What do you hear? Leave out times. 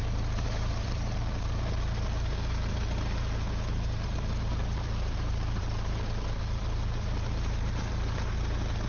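Single-engine light aircraft's piston engine and propeller idling steadily, heard from inside the cockpit.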